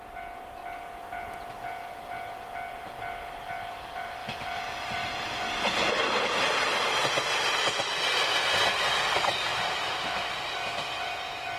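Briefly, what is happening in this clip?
Single-car JR Shikoku diesel railcars passing: a low engine hum builds.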